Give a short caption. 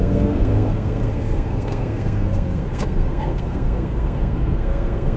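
A car driving and picking up speed.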